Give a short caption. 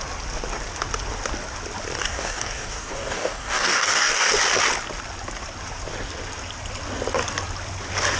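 Gravel and creek water sloshing in a plastic mesh classifier sieve as it is shaken in the stream, in bursts.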